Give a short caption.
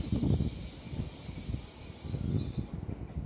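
N700A Shinkansen train rolling slowly into the station to stop.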